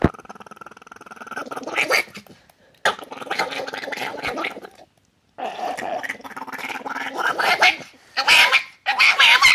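A small Chihuahua-type dog snarling and growling in several rough stretches broken by short silences, loudest near the end. A sharp click comes just after the start.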